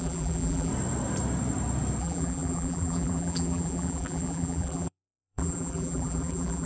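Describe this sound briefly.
Steady high-pitched insect drone over a low steady hum.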